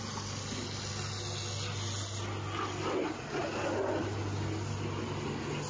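A steady low hum with a constant hiss over it, and faint voices in the middle.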